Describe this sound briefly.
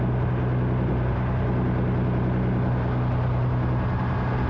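Peterbilt semi truck's diesel engine running at low speed while the rig backs up slowly.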